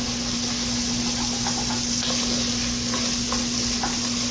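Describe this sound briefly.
Minced shallots and garlic sizzling steadily in oil in an enamelled cast-iron Dutch oven while a wooden spoon stirs them. The spoon makes several sharp knocks against the pot, over a steady low hum.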